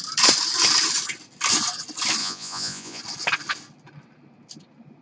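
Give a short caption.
Wire bingo cage being spun by hand, its numbered balls rattling and clattering inside.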